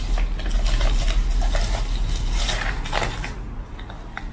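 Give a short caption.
Plastic bubble wrap crinkling and rustling as it is handled and pulled off a small boxed radio, with a low rumble from handling.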